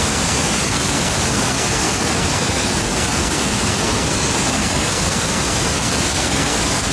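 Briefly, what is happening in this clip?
Flood-swollen waterfall, a steady loud roar of rushing, churning water.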